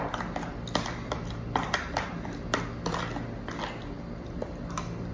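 A spoon stirring açaí mixed with tapioca flour in a plastic tub, making irregular clicks and scrapes against the container. The sharpest click comes right at the start.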